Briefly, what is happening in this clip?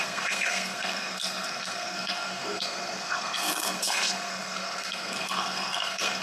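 A person chewing and biting mouthfuls of lasagna: soft, wet mouth sounds broken by irregular sharp clicks and smacks.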